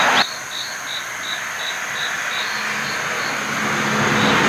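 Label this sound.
insect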